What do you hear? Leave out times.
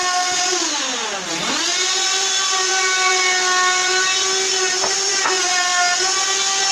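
Hand-held electric drill running in two bursts.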